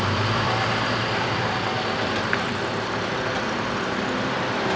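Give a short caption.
Truck engine idling, a steady low hum.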